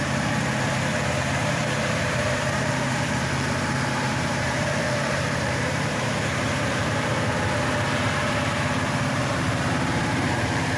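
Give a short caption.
1964 Chevy C10 pickup's engine idling steadily.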